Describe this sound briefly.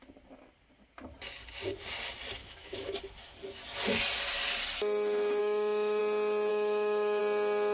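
A cordless 18-volt trim router mounted under a table with a roundover bit runs at a steady high whine while it rounds over the edge of a wooden axe handle.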